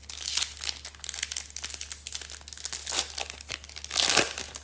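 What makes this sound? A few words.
card pack wrapper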